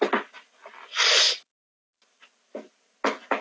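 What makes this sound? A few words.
voice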